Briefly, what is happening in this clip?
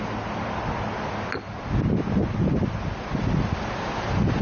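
Marble pestle working soaked barley grains in a marble mortar to loosen the husks.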